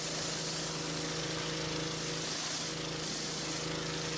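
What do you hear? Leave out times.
Pressure washer running at a steady pitch while a 14-inch BE Whirl-a-Way surface cleaner is pushed over concrete, its spinning water jets spraying with a constant hiss.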